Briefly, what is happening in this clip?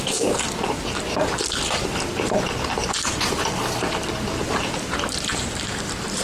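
A person chewing a mouthful of soft fried chicken drenched in chili sambal, close to the microphone: irregular wet mouth smacks and small clicks.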